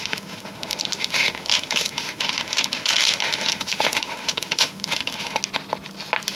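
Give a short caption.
Gloved fingers rubbing and pressing clear plastic transfer paper onto a cut vinyl stencil, with irregular crinkling and crackling of the plastic sheets.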